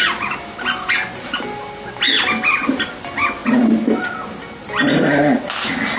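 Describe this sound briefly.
A sheltie puppy chewing a plastic rolled-newspaper squeaky toy, squeezing out several high squeaks that glide in pitch, with soft puppy growls in between.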